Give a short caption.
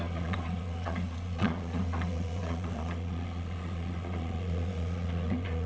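Volvo EC210B crawler excavator's diesel engine running steadily under load as the boom and bucket work, with scattered clanks and scrapes from the steel bucket against rock and dirt.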